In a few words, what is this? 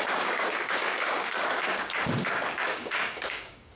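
audience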